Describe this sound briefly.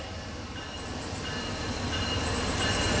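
Locomotive air horn sounding a chord of several notes.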